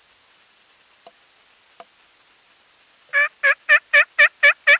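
A run of about eight turkey yelps at an even pace of about four a second, beginning a little over three seconds in. Two faint clicks come before it.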